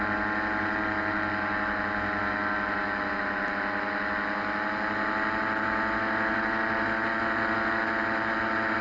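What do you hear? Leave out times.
Paratrike's propeller engine running steadily in flight.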